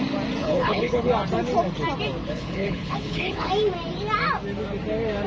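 Several voices, a child's among them, talking over one another in short bits, over a steady low hum.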